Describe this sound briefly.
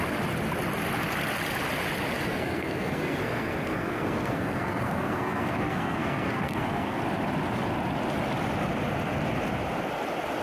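Steady rush of fast, churning tailwater released below a concrete dam, with waves washing over a riverside walkway.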